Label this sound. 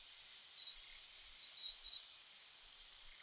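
bird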